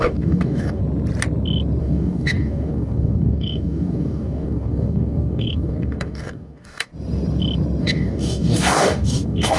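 Looping end-screen sound bed: a steady low rumble with a short high beep about every two seconds. It fades out and cuts back in about six and a half seconds in, and a whoosh sweeps through near the end.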